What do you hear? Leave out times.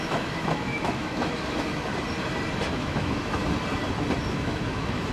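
Empty coal hopper cars of a freight train rolling past, a steady rumble of steel wheels on rail.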